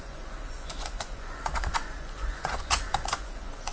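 Computer keyboard being typed on: short runs of key clicks, a few keystrokes at a time with gaps between, over a steady low hum.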